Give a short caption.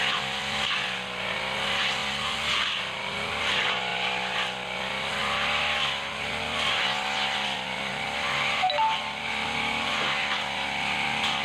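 Backpack brush cutter's small petrol engine running hard while the spinning head cuts through thick grass and brush.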